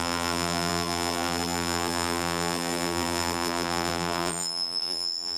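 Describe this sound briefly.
Autocar automated side-loader garbage truck with a New Way body working a cart and pulling away: its diesel engine runs steadily, revving up and down in pitch as the arm hydraulics work and the truck moves off.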